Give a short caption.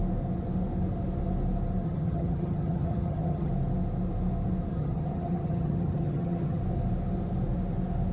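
Tour boat's engine running steadily under way, a low drone with a constant hum over a wash of wind and water noise.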